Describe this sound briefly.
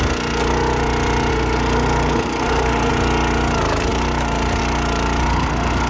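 Countyline 25-ton log splitter's small gas engine running steadily while the hydraulic ram splits rounds of firewood, with the wood cracking as it splits.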